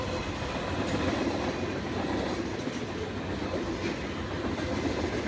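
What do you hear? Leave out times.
Freight train cars rolling steadily past, a continuous rumble with wheels clacking over the rail joints.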